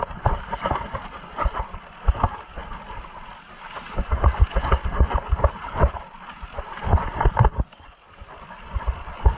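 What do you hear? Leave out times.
Mountain bike ridden over a rough trail: rapid, irregular clattering and thumping as the bike and the camera mounted on it take the bumps, over a steady rushing noise.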